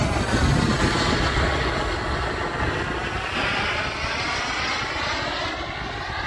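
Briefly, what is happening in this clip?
Radio-controlled AirWorld BAE Hawk model jet flying past overhead.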